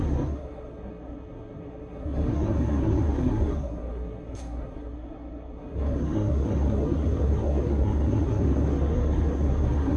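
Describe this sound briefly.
Road vehicle noise on a drive.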